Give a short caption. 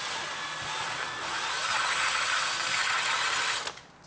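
Power drill spinning a step drill bit as it cuts through the plastic end cap of a motorcycle lock-on grip.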